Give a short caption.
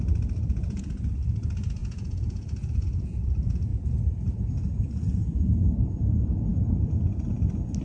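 Steady low cabin rumble of an Airbus A380-800 taxiing: the engines at low thrust and the landing gear rolling over the taxiway.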